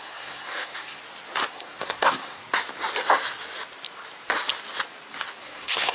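Soft, scattered rustling and brushing of cotton baby clothes being handled and smoothed flat by hand, with a louder brief rustle about five and a half seconds in.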